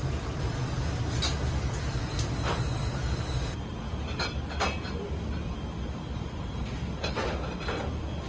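Steady low rumble of a commercial kitchen with scattered clinks and knocks of ceramic bowls and trays being set down and moved on a steel counter, the sharpest knock about four and a half seconds in.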